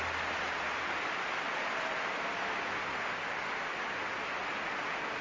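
Steady, even hiss-like rushing noise with no pitch or rhythm; a low hum fades out right at the start.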